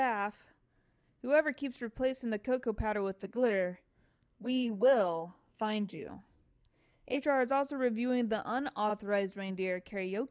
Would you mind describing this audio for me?
Speech > Solo speech
“Elf HR Memo” (comedy / character voice / workplace holiday)
A silly, chaotic holiday office memo from Elf HR. Great for character reads or fun social audio. Attention North Pole staff: Whoever keeps replacing the cocoa powder with glitter—we will find you. HR is also reviewing the unauthorized reindeer karaoke incident. Please remember: Santa is not a therapist. Stop leaving him anonymous notes in the suggestion box. Happy holidays. And please stop feeding the Nutcracker espresso.
elfvoice, holidaycomedy, ministory, script